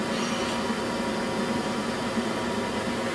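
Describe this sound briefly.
18-inch LeBlond Regal engine lathe running under power at 97 RPM, its gears set for 40 threads per inch, giving a steady gear whir with a few held tones.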